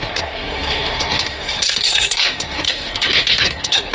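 Steel tow chains clinking and rattling as they are handled and hung on hooks inside an aluminium truck toolbox, a run of quick metallic chinks, over a low steady hum.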